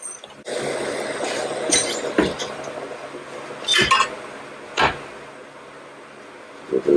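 A few sharp metal clinks and knocks, four spread over several seconds over a faint hiss, from a wrench and the front differential housing being worked loose from its tight mounting under the truck.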